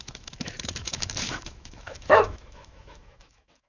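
A dog panting in quick breaths, then one short bark about two and a half seconds in, after which the sound fades away.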